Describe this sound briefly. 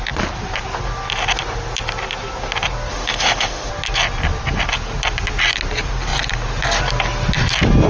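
Boxing gloves landing during sparring.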